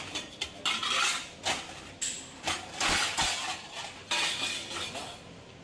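Stainless steel plates and bowls clanking and scraping against each other and a wire dish rack as a plate is pulled out, a string of loud clatters that stops shortly before the end.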